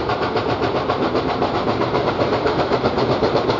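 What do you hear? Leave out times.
A steam locomotive working a train of coaches approaches, its exhaust beats and running noise growing steadily louder.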